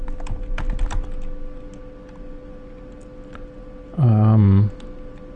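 A few computer keyboard keystrokes in the first second and a half, typing a short word, over a steady low hum. About four seconds in there is a brief held 'mmm' of a man's voice.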